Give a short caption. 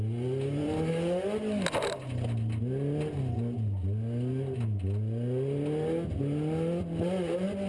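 A demo-cross car's engine, heard from inside the stripped cabin, revving up and dropping back again and again as it is driven hard around the dirt track.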